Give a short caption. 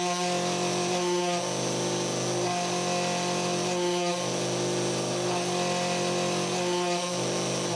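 Spindle motor of a 3018 desktop CNC engraver running at speed while the machine mills wood.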